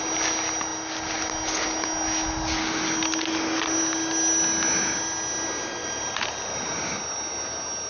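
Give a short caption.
64 mm electric ducted fan of a TechOne Neptune flying wing in flight, a steady high-pitched whine.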